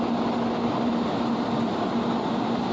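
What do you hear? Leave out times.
N700A Shinkansen high-speed train departing the station: a steady rush of wheels and running gear as it pulls away along the track.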